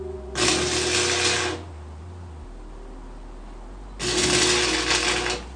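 Stick welder with 6011 rod striking two short tack welds, each arc a loud crackling sizzle of a little over a second, the first about half a second in and the second about halfway through.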